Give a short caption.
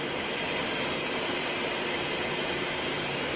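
Electric hand mixer beating cake batter in a bowl while flour is worked in a little at a time. It starts in about nine short bursts, each rising and falling in pitch.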